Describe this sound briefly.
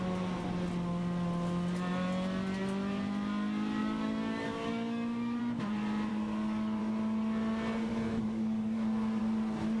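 Renault Clio RS rally car's engine heard from inside the cockpit, driven hard.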